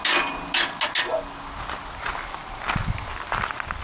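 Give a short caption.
Steel cooking grate scraping and clinking against the metal body of a Volcano camp stove as it is shifted with a grate lifter.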